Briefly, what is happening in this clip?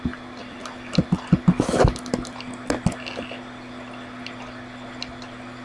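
Computer mouse clicks and bursts of keyboard typing, irregular taps bunched into clusters, over a steady low hum.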